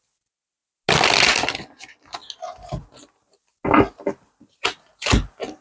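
A large tarot deck being shuffled by hand, split into parts: a quick crackling flurry of cards about half a second in, then scattered soft clicks and a few sharp taps as the cards are knocked together and squared.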